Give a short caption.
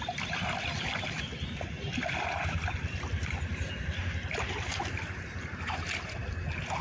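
Shallow muddy water sloshing and splashing in irregular bursts as hands grope and scoop through it while hand-fishing, over a steady low rumble.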